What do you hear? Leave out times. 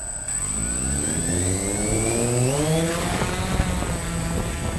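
DJI Phantom quadcopter's motors and propellers whirring steadily at idle.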